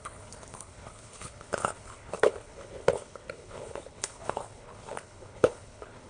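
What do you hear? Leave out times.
Close-miked biting and chewing of shards of a fired clay pot (matka).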